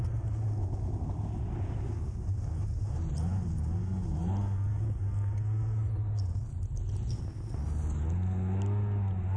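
Kawasaki SXR 800 stand-up jet ski's two-stroke twin engine running hard at racing speed, its pitch wavering through turns and dipping briefly about seven and a half seconds in, with water spray rushing over the hull.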